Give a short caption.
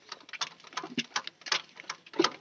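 Birds chirping in a rapid, irregular series of short calls.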